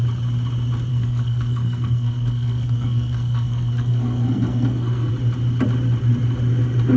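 1936 Atlas 12-inch metal lathe running with a steady motor-and-belt hum and a thin high whine, while a 5/8-inch drill bit in the tailstock bores into the metal part. The cutting noise swells from about halfway through and is loudest near the end.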